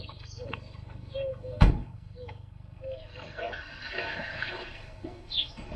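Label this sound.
water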